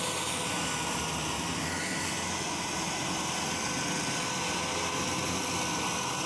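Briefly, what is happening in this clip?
Tracked stump grinder running at steady full speed, its cutter wheel grinding into a stump, with a constant engine drone and a steady whine.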